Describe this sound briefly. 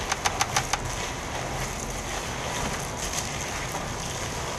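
Hands squeezing and kneading a raw ground-meat meatloaf mixture in a stainless steel bowl: soft squelching with scattered light clicks and taps against the bowl.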